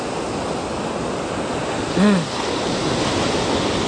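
Ocean surf breaking and washing up the beach, a steady rushing noise with some wind. About halfway through, a brief hum from a man's voice rises and falls over it.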